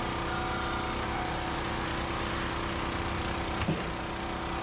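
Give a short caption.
Engines of a Blockbuster firewood processor and a County Line log splitter running steadily.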